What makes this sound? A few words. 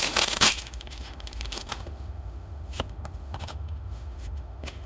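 foil wrapper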